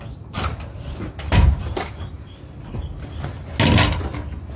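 A few scattered knocks and thumps, the loudest near the end, from a worker handling a cordless circular saw and climbing a stepladder; the saw is not running.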